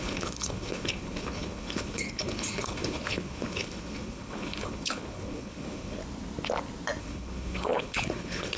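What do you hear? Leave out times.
Close-up chewing of a hot dog in a soft bun with fresh greens: irregular wet mouth clicks and smacks, over a faint steady low hum.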